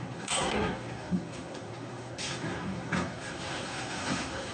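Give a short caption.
Refrigerator door opening and crisper drawer being opened and shut: a series of separate knocks and thuds.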